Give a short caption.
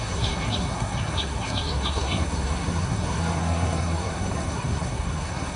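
Birds chirping and calling.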